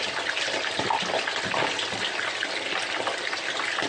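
Raw chicken pieces sizzling in hot oil in a karahi as more pieces are dropped in, a steady sizzle full of quick crackling pops.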